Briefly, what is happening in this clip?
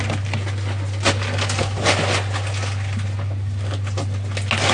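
Scattered small taps, clicks and rustles of hands at work on a watercolour painting, the brush, paper and palette being handled, with a few sharper taps. A steady low hum runs underneath.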